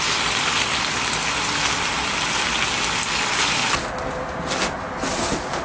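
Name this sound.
water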